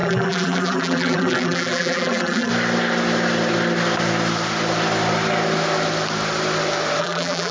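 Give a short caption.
Steady low drone of engines running, several hums at slightly different pitches that overlap and shift slowly.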